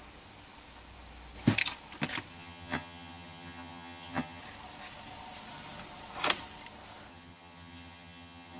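Leopard gecko eating a mealworm: a handful of sharp, short clicks and crunches, the loudest a little over a second in, then a few more spread out over the next five seconds.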